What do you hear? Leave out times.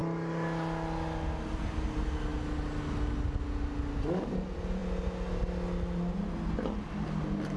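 Sports car engines running at a steady cruise, mixed with wind and road rush in an open-top car.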